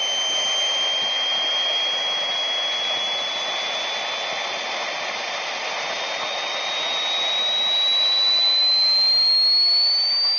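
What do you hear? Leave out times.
KingTech K-80 model jet turbine running.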